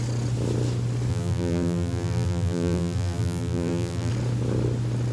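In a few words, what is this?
cat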